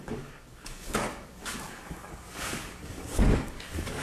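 Handling noises: knocks and rustles of a boxed muffler being carried and moved about, with one heavy thump about three and a half seconds in.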